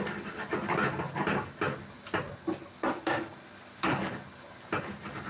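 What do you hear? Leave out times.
Wooden spatula stirring squid adobo in a frying pan: irregular knocks and scrapes of wood against the pan.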